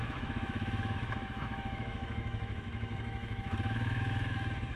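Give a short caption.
Suzuki KingQuad 750 ATV's single-cylinder engine running under way.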